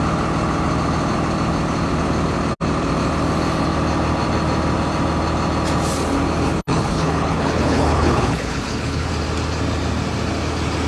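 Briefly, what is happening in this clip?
Diesel engine of a Cat 320E tracked excavator running steadily with a low hum.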